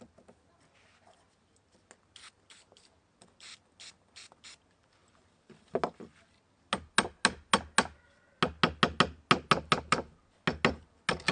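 Hammer striking the rusted steel chuck of an old hand drill held in a vise, to free the rust-seized chuck: a few light taps, then rapid runs of sharp strikes, several a second, and a single duller thump near the end.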